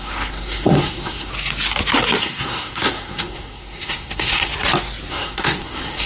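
Fortune-telling cards being picked up, slid and laid down on a table: a scatter of soft clicks, flicks and slaps. The loudest comes about half a second in, with clusters around three and around four seconds in.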